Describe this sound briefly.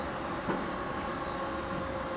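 Running sound inside a JR 211 series 5000 electric train (motor car KuMoHa 211-5009) in motion: steady rumble of wheels on rail with a thin motor-and-gear whine sliding slowly down in pitch.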